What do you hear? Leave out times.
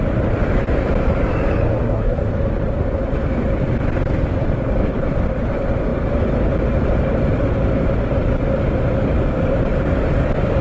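Motorcycle running at road speed: a steady engine drone with wind rushing over the microphone.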